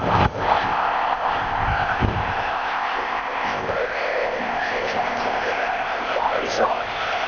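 Steady arena crowd noise during live basketball play, with a basketball bouncing on the hardwood court.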